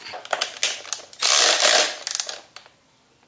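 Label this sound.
cordless ratchet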